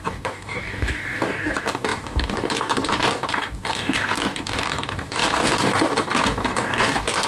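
Metallized anti-static bag crinkling as hands work a graphics card out of its foam packing: a dense run of small crackles that starts about half a second in, eases briefly near the middle and is busiest near the end.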